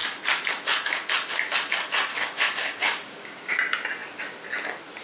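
Hand-twisted pepper mill grinding pepper: a quick, even run of grinding clicks, about six a second, for about three seconds. A few more scattered clicks come about four seconds in.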